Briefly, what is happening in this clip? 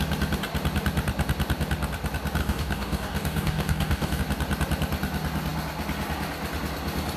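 Yamaha XT 600's single-cylinder four-stroke engine idling with an even beat of exhaust pulses, heard close to the silencer.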